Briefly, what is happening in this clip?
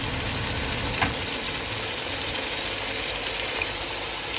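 Chicken pieces frying with garlic-ginger paste in hot oil in a pot, a steady sizzle.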